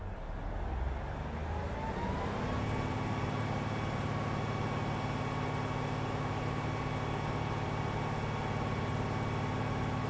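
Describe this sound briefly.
Cummins DMF14HZ turbocharged six-cylinder diesel engine of a KiHa 47 railcar, free-revved while stationary.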